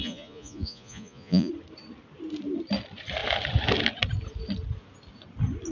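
Domestic pigeons cooing in short, low, scattered notes, with a burst of wing flapping about two and a half to three and a half seconds in.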